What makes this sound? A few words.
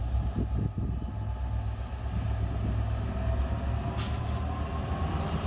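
diesel locomotive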